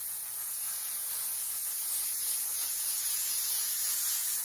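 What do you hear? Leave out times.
Steam jet from a car-wash steam cleaner's lance, hissing loudly and steadily.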